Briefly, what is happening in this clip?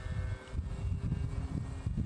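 Distant small propeller plane's engine droning in flight.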